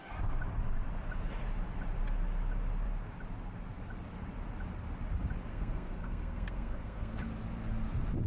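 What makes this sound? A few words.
traffic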